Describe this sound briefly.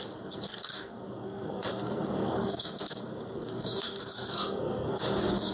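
Tough skin of a green plantain being peeled off by hand, giving irregular short scratchy tearing sounds with a few sharp snaps.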